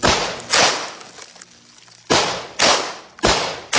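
Q Sugar Weasel 5.56 rifle firing green-tip rounds: sharp reports in three pairs, about half a second apart within each pair.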